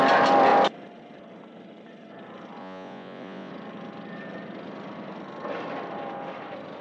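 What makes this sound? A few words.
construction machinery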